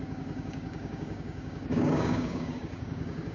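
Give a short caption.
Suzuki SFV650 Gladius's 645 cc V-twin idling with an even, throbbing beat through a decat pipe fitted in place of the catalytic converter.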